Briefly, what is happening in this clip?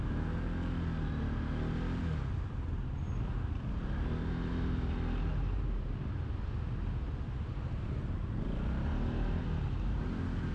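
A vehicle engine revving up and easing off over and over.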